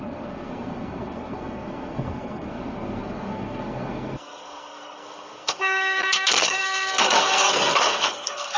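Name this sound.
car horn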